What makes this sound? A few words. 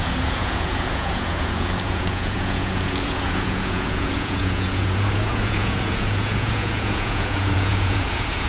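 outboard motor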